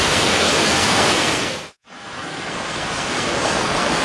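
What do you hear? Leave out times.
Steady rush of a small waterfall pouring into a river pool.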